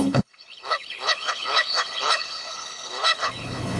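Geese honking: a string of about eight short calls spread over two and a half seconds.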